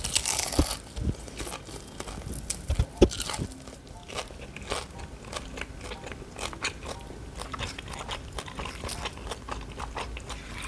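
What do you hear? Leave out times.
Close-miked eating.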